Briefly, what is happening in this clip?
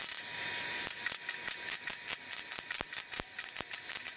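Wire-feed (MIG) welder arc crackling and popping in short bursts while stress cracks in a steel seat pan are welded up.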